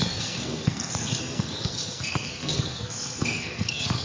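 Basketball game on a hardwood court: a ball bouncing and many short knocks of play, with brief high squeaks of sneakers on the wooden floor.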